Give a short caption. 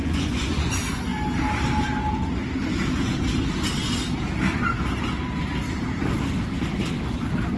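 Freight train of pocket wagons carrying truck semi-trailers rolling past: a steady rumble of wheels on rail with light clatter over the track, and brief wheel squeals now and then.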